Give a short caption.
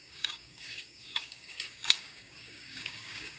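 Knife filleting a red devil cichlid on a plastic cutting board: a scattering of sharp, irregular clicks and crackles as the blade works between flesh and scaly skin.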